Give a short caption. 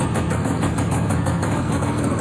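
Suzuki T500's air-cooled two-stroke parallel-twin engine running at a steady idle through its twin exhausts.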